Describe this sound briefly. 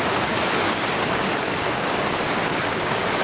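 Heavy rain pouring onto dense rainforest foliage of bamboo and banana leaves, a steady, dense hiss.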